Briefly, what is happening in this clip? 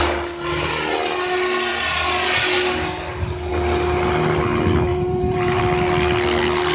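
SAB Goblin 500 electric RC helicopter in flight: the whine of its Quantum 4120 brushless motor and rotor blades.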